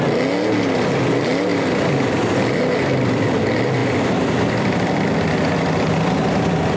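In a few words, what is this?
truck engine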